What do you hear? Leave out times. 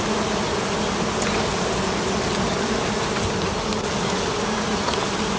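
Honey bees buzzing around a hive entrance: a steady, low hum of many wingbeats.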